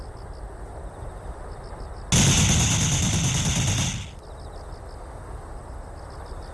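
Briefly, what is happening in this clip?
Outdoor ambience of wind and a steady field hiss.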